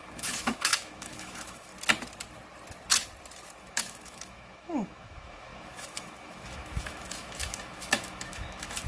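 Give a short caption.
Costume jewelry being handled: metal chains, pendants and beads clicking and clinking against each other and the tray, as scattered sharp clicks.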